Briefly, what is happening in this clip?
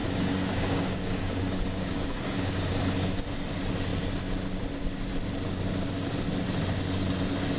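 Kubota DC-70Plus combine harvester's diesel engine and threshing machinery running steadily while it harvests rice.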